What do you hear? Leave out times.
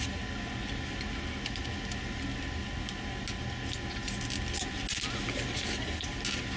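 Small hard plastic model-kit parts clicking and tapping as fingers handle a figure and press a part into place.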